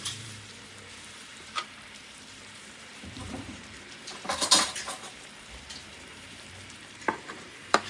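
Raspberry filling sizzling faintly on the hot grill plates of an open electric sandwich maker. A few sharp clicks are scattered through it, with a louder clatter about halfway. Near the end, metal spoons click against the plates as the grilled puff pastry is lifted.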